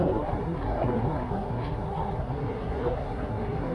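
River water running steadily, a low even rushing.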